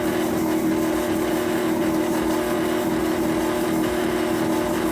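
KitchenAid electric mixer running steadily on its lowest speed, its motor giving a steady hum with a clear pitch as the beater creams butter, sugar and shortening together.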